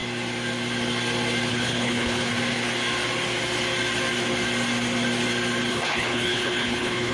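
A machine running with a steady electrical hum, a low buzz under a rushing noise. A brief noisy sound comes about six seconds in.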